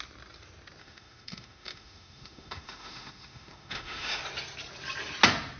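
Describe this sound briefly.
Handling noise on a phone's microphone as it is carried.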